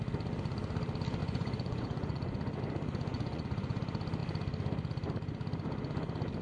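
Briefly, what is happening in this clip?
Small boat engine running steadily with a fast, even beat, heard from on board the narrow motorboat.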